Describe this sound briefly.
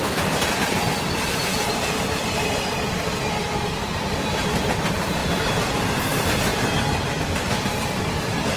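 A freight train's cars rolling past a grade crossing: a steady rumble of steel wheels on rail, with sharp clicks and steady ringing tones over it.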